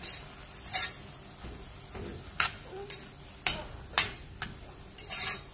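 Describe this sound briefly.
Metal spoon stirring a thick mix of cooked rice, fenugreek, jaggery syrup and grated coconut in a pressure cooker pan, clinking and scraping against the pan at irregular intervals.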